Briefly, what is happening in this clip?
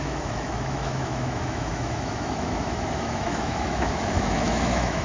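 Street traffic at a city junction.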